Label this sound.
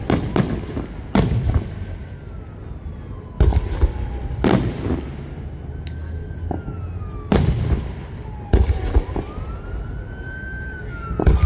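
fireworks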